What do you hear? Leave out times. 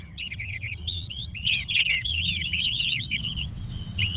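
Orange-headed thrush singing: rapid, varied warbling and chirping phrases broken by short pauses, over a steady low hum.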